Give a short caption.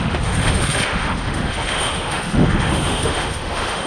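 Wind buffeting the microphone over water lapping and splashing around a paddled kayak, with a few louder splashes.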